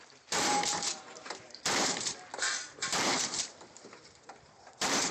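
Four rifle shots fired slowly, roughly one every second and a half, each a sharp crack with a short echo. A brief ringing tone follows the first shot.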